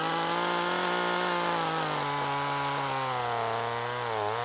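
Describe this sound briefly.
Echo CS-400 two-stroke chainsaw at full throttle bucking a log into firewood rounds, its engine pitch sagging and recovering as the chain bites into the wood.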